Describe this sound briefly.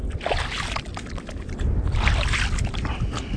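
Shallow bay water sloshing and splashing in three or four short surges around a wading angler, over a steady low wind rumble on the microphone.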